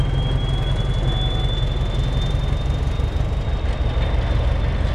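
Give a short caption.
Diesel locomotive running.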